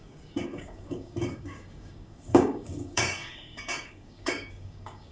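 A plate and spoon clinking and knocking against a stainless steel mixing bowl as sliced onions and green peppers are scraped into it. About seven separate clinks, irregularly spaced. One a little after two and a half seconds in rings on briefly.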